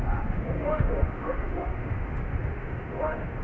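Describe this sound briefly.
Distant voices of players and spectators calling out across a soccer field, over a low rumble of wind on the microphone.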